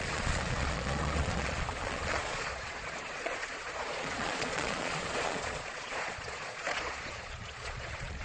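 Muddy pond water sloshing and splashing as an Asian elephant mother and calf wallow and roll in it, with wind rumbling on the microphone.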